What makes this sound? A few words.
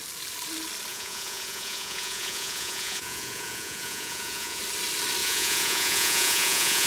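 cooking pot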